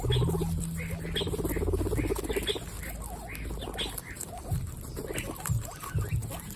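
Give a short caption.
Several guinea pigs chewing sliced carrots: a steady patter of small crunches and nibbles.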